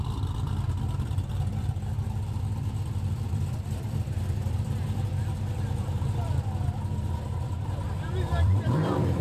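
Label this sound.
car engine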